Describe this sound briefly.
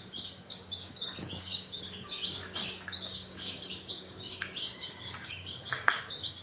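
A brood of baby chicks peeping: a faint, constant stream of many short, high chirps overlapping one another.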